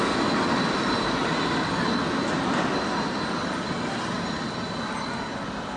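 R46 subway train pulling out of the station, its wheel and motor rumble fading steadily as it moves away down the tunnel, with a thin, steady high wheel squeal over the top.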